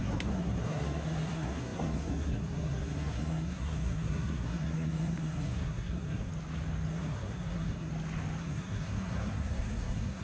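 Steady low hum of a bow-mounted electric trolling motor on a bass boat, with wind buffeting the microphone.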